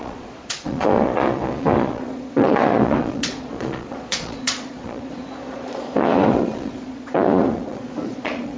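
Cardboard boxes being put down and knocked on a stage floor: several irregular dull thuds with a few sharper clicks in between. A steady low hum sets in about one and a half seconds in and runs under them.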